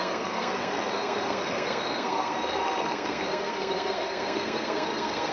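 Small electric indoor model airplane flying: a steady whine from its motor and propeller.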